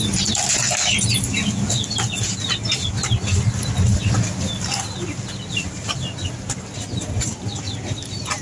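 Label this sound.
birds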